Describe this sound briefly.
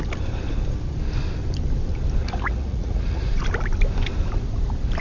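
Small splashes and sloshing of shallow water beside a kayak as a red drum held by the tail is revived.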